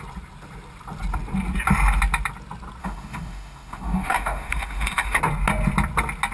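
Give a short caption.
Water swishing and lapping along a Laser 4000 sailing dinghy's hull as it moves slowly in light wind, swelling louder a few times, over a low wind rumble on the microphone. Scattered sharp clicks and knocks sound throughout.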